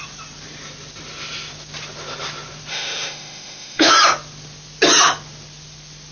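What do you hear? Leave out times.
A man's feigned coughing as he acts out being poisoned.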